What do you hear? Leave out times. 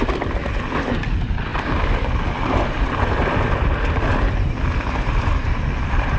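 Mountain bike descending fast on a dirt trail covered in dry leaves: the tyres rolling, with frequent knocks and rattles from the bike, under heavy wind noise on the microphone.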